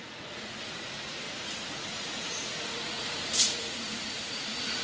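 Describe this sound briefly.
FS E652 electric locomotive hauling a container freight train, arriving and rolling past. A steady hum sits under the noise of the wheels on the rails, growing louder as the locomotive comes close.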